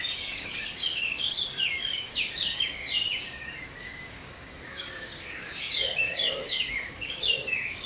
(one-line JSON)
{"title": "Canada Das Chicharas, Portugal - Canada das Chicharas", "date": "2022-08-05 15:10:00", "latitude": "39.03", "longitude": "-28.00", "altitude": "96", "timezone": "Atlantic/Azores"}